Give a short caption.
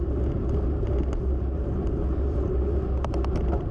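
Steady rush of wind buffeting the microphone of a camera moving along an asphalt road, with road noise underneath; no engine note stands out.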